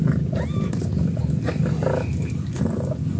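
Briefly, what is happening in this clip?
Mother cat purring steadily while nursing her newborn kittens.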